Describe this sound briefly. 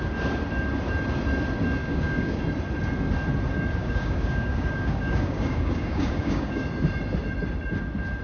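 A long freight train of autorack cars rolling past on the rails.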